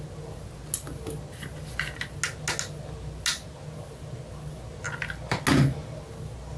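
Small clicks and taps of a hot glue gun and craft pieces being handled on a tabletop, about a dozen in the first half. A louder single knock comes near the end, as the glue gun is set down.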